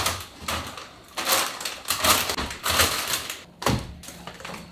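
Packaged food being put away in kitchen cabinets: cardboard cereal boxes and plastic snack bags rustling in irregular bursts, and a wire pull-out basket clattering, with a sharp knock about four seconds in.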